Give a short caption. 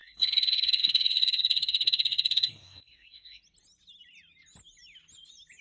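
A chorus of small songbirds, including ciblek (bar-winged prinia), chirping without a break. Five much louder buzzy trills cut through it.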